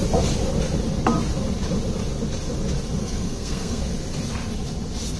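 Food cooking in an aluminium pan on a stove, a steady hiss, as a spatula stirs it, with a couple of short knocks of the spatula against the pan.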